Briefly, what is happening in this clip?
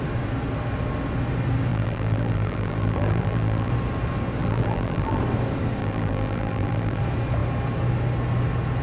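Heavy engine running steadily at a low idle.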